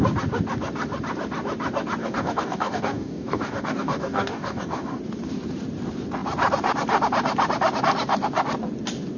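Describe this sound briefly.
Hand saw cutting through a thin wooden pole, in rhythmic back-and-forth strokes with two short pauses.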